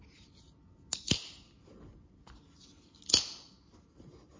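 Sharp metallic clicks as folding knives are handled and moved: a quick double click about a second in, and another about two seconds later.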